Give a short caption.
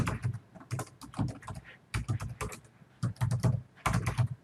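Computer keyboard typing in quick runs of keystrokes, broken by short pauses.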